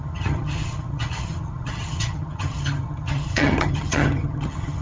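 A few short knocks and clatters of objects being handled, the clearest a little past halfway and near the end, over a steady low hum.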